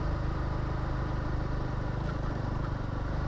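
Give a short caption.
Motorbike engine running steadily under load while climbing a long, steep uphill grade, with a constant low rumble.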